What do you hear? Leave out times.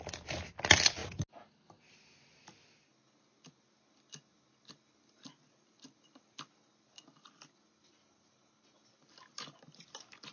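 Hands squeezing, pressing and stretching slime in a glass dish: sticky popping and clicking.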